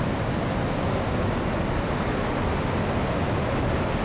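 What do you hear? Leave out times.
Steady rush of whitewater: a fast mountain river pouring over rocks and boulders.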